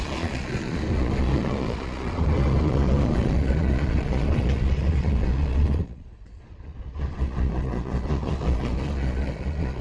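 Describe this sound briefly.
Freight cars of a CSX manifest train rolling past close by: a steady rumble and clatter of steel wheels on rail.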